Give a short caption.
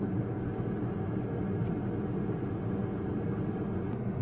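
Steady whirring hum of a running kitchen appliance fan.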